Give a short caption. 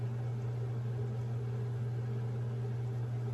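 Steady hum of a kitchen fan motor.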